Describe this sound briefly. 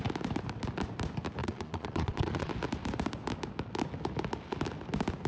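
Large aerial fireworks display at its height: a dense, unbroken barrage of overlapping bangs.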